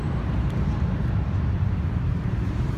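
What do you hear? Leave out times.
Steady low rumble of outdoor city ambience with distant traffic and faint voices.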